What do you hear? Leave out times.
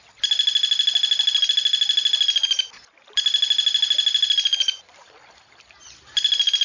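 Small songbird's call played over and over.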